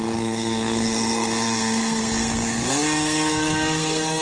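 Vintage radio-controlled model airboat's nitro engine and air propeller running at a steady pitch, then revving up to a higher pitch about three seconds in and holding there as the throttle is opened.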